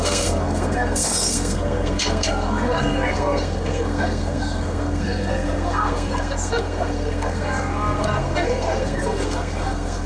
hupperdange, street festival, dishes
Washing and preparing of dishes during a local street festival.
Hupperdange, Straßenfest, Geschirr
Waschen und Vorbereiten von Geschirr während eines regionalen Straßenfestes.
Aufgenommen von Pierre Obertin währen eines Stadtfestes im Juni 2011.
Hupperdange, fête de rue, vaisselle
Lavage et préparation de vaisselle pendant une fête de rue régionale.
Enregistré par Pierre Obertin en mai 2011 au cours d’une fête en ville en juin 2011.
Project - Klangraum Our - topographic field recordings, sound objects and social ambiences